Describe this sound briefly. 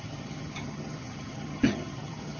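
Cuttlefish, tomato and green chilli frying in a clay pot on medium heat with a steady low sizzle.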